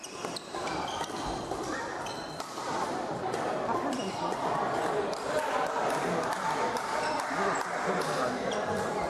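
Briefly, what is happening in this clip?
Badminton play in a large hall: repeated racket hits on shuttlecocks and occasional shoe squeaks on the court floor, over continuous chatter of many voices.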